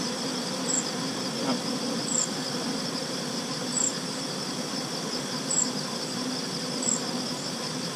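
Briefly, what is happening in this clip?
Honeybees buzzing around an open hive, a steady low hum, over a steady high trill of insects.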